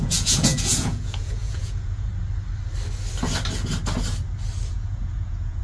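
A hand rubbing and wiping the dusty dashboard and gauge glass of an old GMC truck's cab. There are a few quick scrubbing strokes in the first second and another run of them a little before the fourth second.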